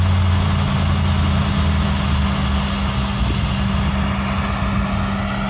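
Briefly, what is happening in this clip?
Diesel engine of an International 7400 truck running steadily while it drives the hydraulics that raise the Elliott sign-crane boom.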